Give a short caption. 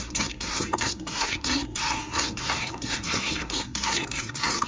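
Cow being hand-milked into a stainless steel pail.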